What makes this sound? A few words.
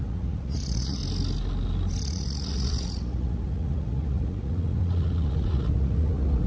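magpie-robin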